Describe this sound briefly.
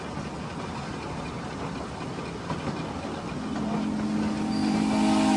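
Ride-on miniature railroad train rolling along with a steady clatter of wheels on the track.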